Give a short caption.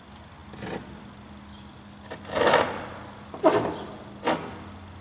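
Broken pieces of an old grinding-wheel stone being slid and set down on a wooden workbench by a gloved hand: a string of about eight short scrapes and knocks.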